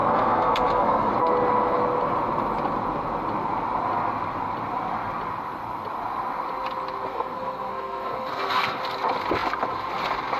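Road and tyre noise heard inside a moving car, fading steadily as the car slows to a stop, then a few short knocks near the end.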